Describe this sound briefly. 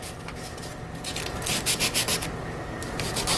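Hand sanding of MDF with a sanding block: short back-and-forth strokes in bursts.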